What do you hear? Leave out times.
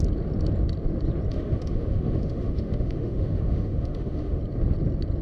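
Bicycle riding over city pavement.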